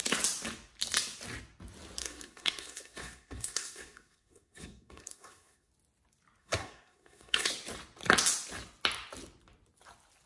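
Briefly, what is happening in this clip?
Hands squishing and kneading a large batch of glossy slime: wet crackling squelches in irregular bursts, with short pauses between.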